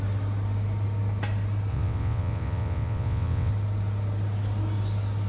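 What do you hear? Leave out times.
Caterpillar M322D MH wheeled material handler's diesel engine running steadily with a low hum while its hydraulics raise the cab and move the boom.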